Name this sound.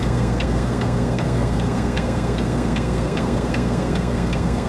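ticking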